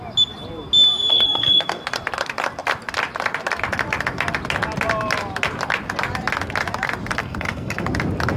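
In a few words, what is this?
referee whistle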